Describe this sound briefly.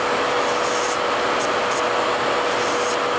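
Electric nail drill with a sanding band bit whining at a steady pitch as it grinds gel off a fingernail, the scratchy rasp of the band on the nail coming and going. A nail dust collector's fan runs steadily underneath.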